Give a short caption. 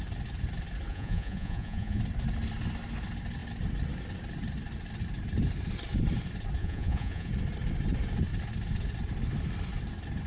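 A sailboat's engine running steadily while motoring, under gusty wind rumble on the microphone.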